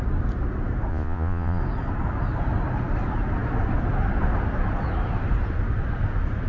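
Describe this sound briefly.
Steady rush of distant road traffic, with a few short high bird chirps over it.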